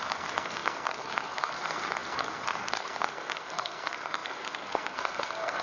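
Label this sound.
applause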